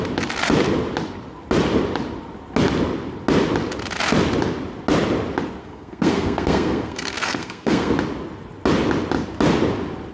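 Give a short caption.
Aerial firework cake firing shell after shell into the sky.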